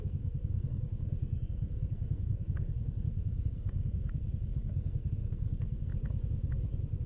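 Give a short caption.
Motorcycle engine running steadily in a low gear while riding over a rough track, with scattered faint clicks and rattles.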